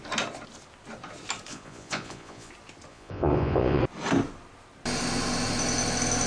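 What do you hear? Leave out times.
Handling clicks and knocks as a pine blank is fitted into a metal lathe chuck and the tailstock is brought up.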